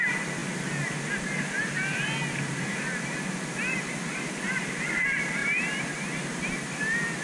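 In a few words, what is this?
birds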